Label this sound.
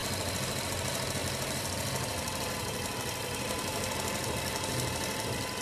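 sewing machine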